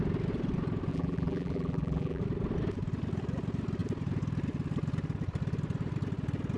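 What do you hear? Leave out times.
Small engine of a motorized outrigger boat running steadily under way, a fast, even chugging.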